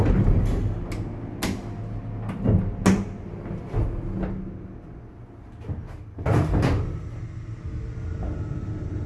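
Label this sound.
hydraulic elevator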